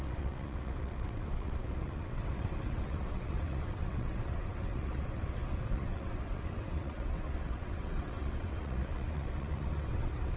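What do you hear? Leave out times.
Steady low rumble of a car being driven, heard from inside the cabin: engine and tyres rolling over a snow-covered road.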